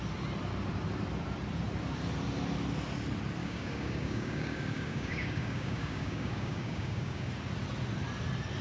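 Steady low rumble and hiss of outdoor background noise, with a faint short high chirp a little past halfway.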